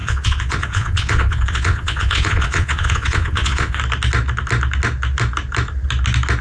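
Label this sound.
mechanical keyboard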